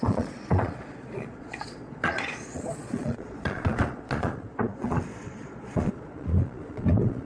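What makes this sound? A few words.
knocking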